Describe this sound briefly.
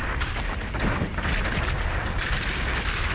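Mountain bike descending a wet, muddy downhill trail at speed: wind buffeting the camera microphone over a constant low rumble, with tyres hissing through mud and puddles and the bike rattling and knocking over rough ground.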